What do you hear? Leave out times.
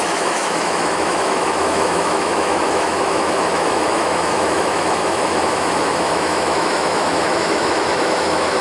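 Doosan DX380LC crawler excavator's diesel engine working beside a running Terex Finlay J-1170 jaw crusher.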